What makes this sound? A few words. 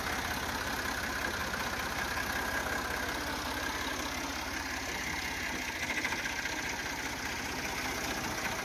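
tractor engine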